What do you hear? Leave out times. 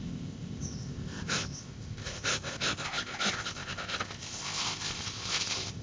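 Leafy branches rustling and pruning shears clicking as a bonsai tree is trimmed by hand.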